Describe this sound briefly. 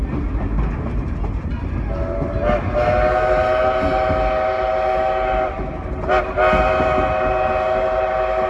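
Steam locomotive's whistle blown in several long blasts with short breaks, sounding several notes at once, over the steady rumble and clickety-clack of the wheels on the rails, heard from aboard an open passenger car.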